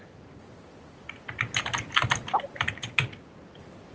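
Typing on a computer keyboard: a quick, irregular run of key clicks starting about a second in and stopping about two seconds later.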